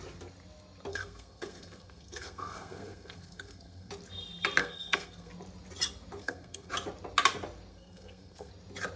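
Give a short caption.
A metal spoon stirring a watery chicken curry in a metal pot, clinking and scraping against the pot at irregular intervals.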